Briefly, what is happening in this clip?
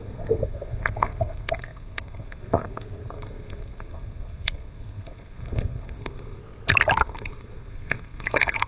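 Muffled water sloshing and gurgling around a waterproof action camera as it moves through the water and bobs at the surface, with a faint wavering hum beneath. Several louder sudden splashes break in.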